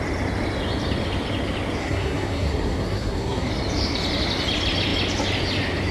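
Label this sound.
birds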